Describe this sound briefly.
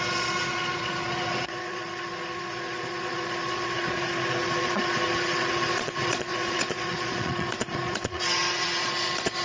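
Pine boards and legs knocking and clacking on a wooden workbench while they are handled.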